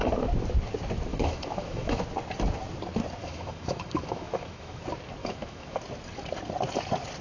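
Scattered small knocks and clicks from a handheld camera being moved against a sailboat's stainless rails and deck, over faint water sounds at the hull. Wind buffets the microphone from about seven seconds in.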